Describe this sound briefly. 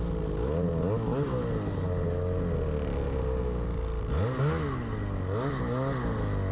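Snowmobile engine revving hard, its pitch rising and falling over and over as the throttle is worked through deep powder snow.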